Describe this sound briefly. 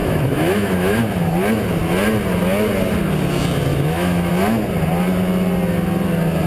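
Arctic Cat snowmobile engine running while the sled is under way, heard close from on board.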